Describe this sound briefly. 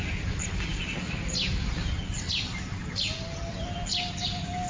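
Birds chirping and trilling over a steady low outdoor rumble.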